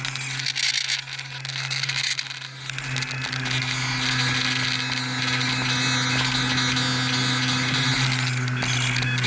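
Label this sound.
RC airboat motor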